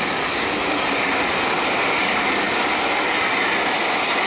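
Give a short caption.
LNER A4 Pacific steam locomotive 60019 'Bittern' passing at the head of its train of coaches, the wheels clattering over the rail joints with a steady high squeal on the curving track.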